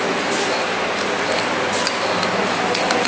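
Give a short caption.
Utility knife blade slitting the plastic shrink-wrap along the edge of a cardboard box: faint scraping with a few sharp little clicks and crinkles scattered through it.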